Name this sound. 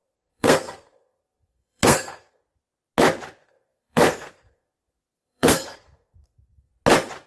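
pistol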